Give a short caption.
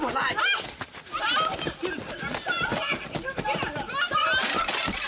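Several men shouting and yelling over one another in a scuffle.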